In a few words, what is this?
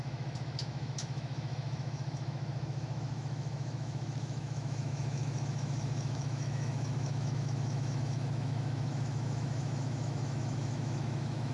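diesel engine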